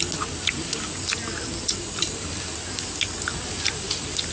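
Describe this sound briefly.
Close-up chewing of grilled pork meat off the bone: irregular wet mouth clicks and smacks.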